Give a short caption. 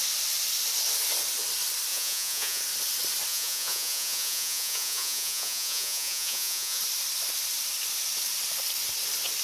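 Beef, scallops and mushroom slices sizzling steadily on a hot grill pan, a continuous high hiss that eases slightly over time.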